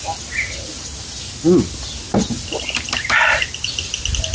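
Coffee sipped from mugs, with a sharp knock about halfway through as a mug is set down on the table. A bird chirps in a quick run of short, evenly spaced notes through the second half.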